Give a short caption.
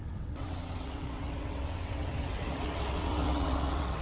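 Hitachi excavator with a mulcher head running loud.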